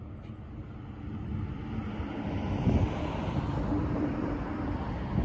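A vehicle passing, its noise and low hum growing louder from about a second in.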